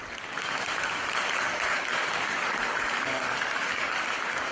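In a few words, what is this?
crowd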